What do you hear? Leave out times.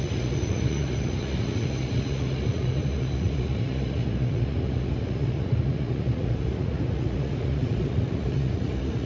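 An Odakyu Odawara Line train rolling past at a level crossing: a steady low rumble.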